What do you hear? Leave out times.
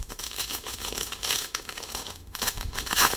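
Foil trading card pack wrapper crinkling as it is handled and torn open.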